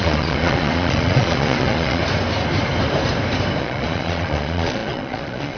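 KiwiRail freight train's container wagons rolling past, a steady rumble with the wheels clicking over the rails, growing gradually quieter in the second half.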